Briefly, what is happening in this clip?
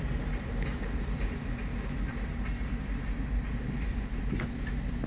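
Steady low vehicle rumble heard from inside a car's cabin at a railroad crossing, with a freight train of tank cars clearing the crossing.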